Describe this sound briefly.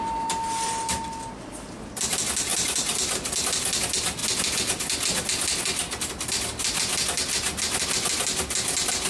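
Fast typing on a keyboard.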